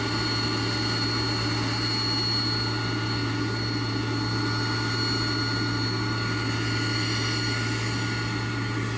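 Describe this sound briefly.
Boeing 747-400 Dreamlifter running on the ground as it is towed by a tug: a steady low hum with a thin, constant high whine.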